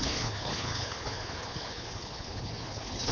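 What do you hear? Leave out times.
Honda CB 250F Twister's single-cylinder engine running at low revs in slow city traffic, under a steady rush of air noise.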